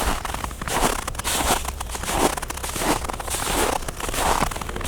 cold saturday afternoon, steps in the frozen snow, cable rubbing on the tripod leg
the motorway will pass through this point
the federal motorway 100 connects now the districts berlin mitte, charlottenburg-wilmersdorf, tempelhof-schöneberg and neukölln. the new section 16 shall link interchange neukölln with treptow and later with friedrichshain (section 17). the widening began in 2013 (originally planned for 2011) and will be finished in 2017.
january 2014